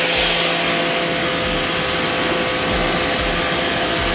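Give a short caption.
Pressure washer running steadily, its motor and pump humming under the hiss of the water jet spraying across wet outdoor carpet.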